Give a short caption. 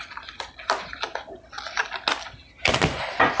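Tarot cards being handled: scattered light clicks and soft paper rustles as cards are taken from the deck.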